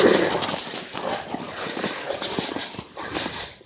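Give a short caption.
Close-by dog noises, soft and unpitched.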